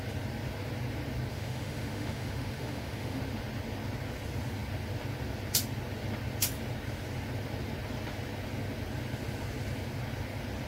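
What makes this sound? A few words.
ink bottle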